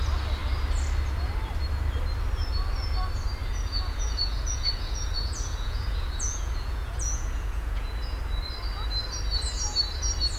Martha-Stein-Weg, Bad Berka, Deutschland - A Feint Sign Of Spring Germany: Woodpecker in Space
Binaural recording of a feint sign of Spring 2021 in a Park in Germany. A Woodpecker can be heard in the right channel. There is a perception of height with the subtle calls of other birds. Date: 20.02.2021.
Recording technology: BEN- Binaural Encoding Node built with LOM MikroUsi Pro (XLR version) and Zoom F4.
Thüringen, Deutschland, 20 February 2021, 13:15